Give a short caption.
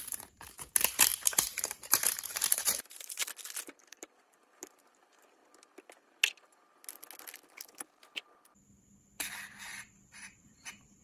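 Plastic crinkling and clicking as a refill ink bottle and a syringe are handled.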